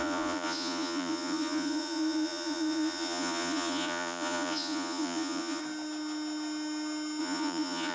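CNC spindle running with a steady high whine while the tool mills soft 2 mm aluminium sheet in trochoidal passes. The cutting noise shifts a few times, about half a second in, halfway through and near the end.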